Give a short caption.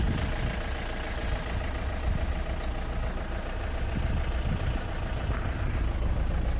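Mahindra jeep's engine running steadily as it drives a rough dirt track, heard from inside the cab along with road noise.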